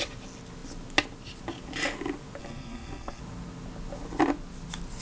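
A 2.5-inch laptop drive being handled on a wooden desk by rubber-gloved fingers: short scrapes and taps of its casing against the wood and glove, with a louder scrape about one and a half seconds in and another about four seconds in, over a steady low background hum.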